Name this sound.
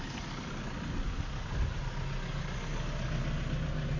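vehicle engine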